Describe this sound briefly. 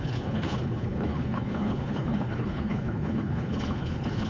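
Wooden roller coaster train running fast over steel-topped (Topper Track) wooden track: a continuous loud rumble with rapid clattering from its wheels.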